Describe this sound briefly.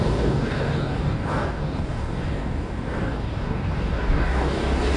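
Steady low rumble of motor-vehicle engines.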